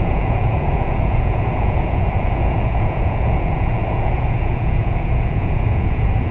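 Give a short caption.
Steady running noise inside a carriage of a JR East E4 series Max double-decker Shinkansen.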